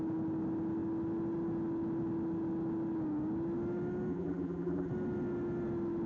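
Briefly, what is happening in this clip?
Electric motor and propeller of a small FPV flying wing running at a steady cruise, a constant hum over rushing noise.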